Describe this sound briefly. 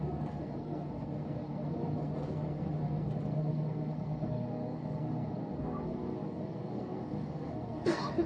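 Steady running noise of a ScotRail electric passenger train heard from inside the carriage.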